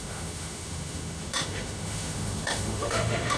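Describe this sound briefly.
A metal spatula scraping and clanking against a wok while fried rice with shrimp is stir-fried, over a steady sizzle.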